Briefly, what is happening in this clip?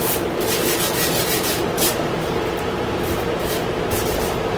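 Paintbrush strokes on a stretched canvas: a string of short, dry rubbing swishes, irregularly spaced, over a faint steady hum.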